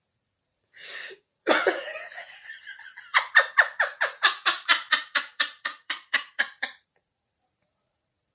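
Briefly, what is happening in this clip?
A woman laughing hard.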